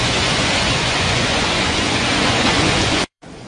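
Strong hurricane wind blowing through trees and across the microphone, a loud steady rushing noise with a deep rumble. It cuts off abruptly about three seconds in, leaving a much quieter steady hiss.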